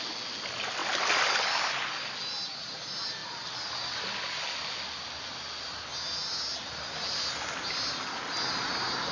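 Small waves washing onto a pebble beach, with a stronger wash about a second in and another near the end.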